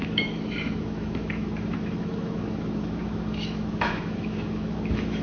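A metal fork clinking lightly against a plate, with a short ringing clink about half a second in and another click around four seconds, amid soft chewing and small mouth sounds, over a steady low hum.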